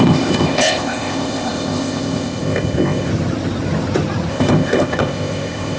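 Steady street-traffic hum, with a brief high-pitched toot about a second in and three sharp clacks a little past the middle as battery plates are handled in a metal stacking jig.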